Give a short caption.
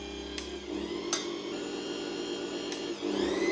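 Bosch MUM 5 1000 W stand mixer's motor spinning the blender attachment, running steadily.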